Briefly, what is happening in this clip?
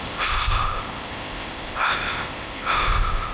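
A man's breathing, picked up close to the microphone.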